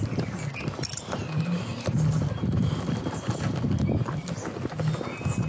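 Hand seam roller pressed and rolled over a freshly glued PVC patch on an inflatable boat tube to bond it, giving irregular dull knocks and clicks as the roller and hands work the tube material.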